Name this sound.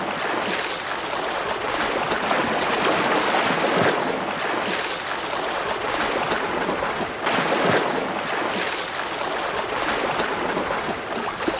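noise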